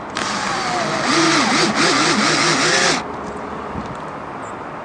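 Cordless drill driving a screw through an antenna mounting plate into an RV roof. Its motor whine rises and falls as it runs for about three seconds, then stops.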